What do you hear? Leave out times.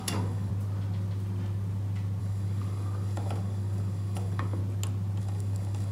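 Vaillant VCW 194/4-5 gas combi boiler starting up.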